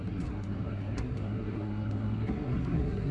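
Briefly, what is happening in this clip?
Duramax diesel V8 of a 2002 Chevrolet Silverado pickup heard from inside the cab on a test drive.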